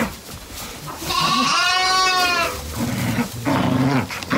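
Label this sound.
lamb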